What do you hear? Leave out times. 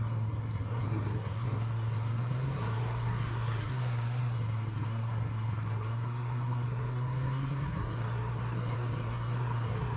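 Quad bike engine running steadily while being ridden.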